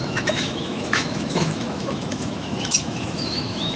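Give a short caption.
Short, high animal chirps, each rising and falling, come now and then among light taps and clicks over a steady low background hum. A quick run of rapid chirps comes late on.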